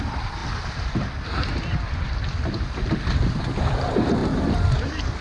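Strong gusty wind buffeting the microphone, with choppy water splashing and slapping against a small wooden sailing skiff's hull.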